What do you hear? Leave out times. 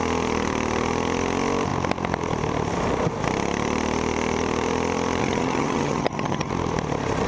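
Racing go-kart's box-stock engine heard from the driver's helmet, running hard and rising in pitch along each straight.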